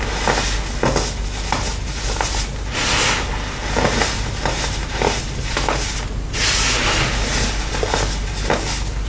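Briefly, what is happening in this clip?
Hands squeezing and kneading a heap of baking soda: a continuous run of soft, irregular crunches as the powder packs and crumbles between the fingers.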